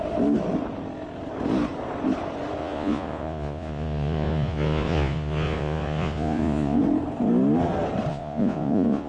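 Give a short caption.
Dirt bike engine revving up and down continuously as it is ridden over rough, snowy trail, heard from the rider's helmet.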